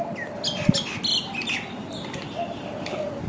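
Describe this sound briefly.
Birds chirping.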